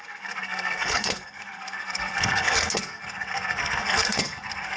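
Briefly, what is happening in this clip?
John Deere Model E 1.5 hp single-cylinder hit-and-miss engine running just after starting.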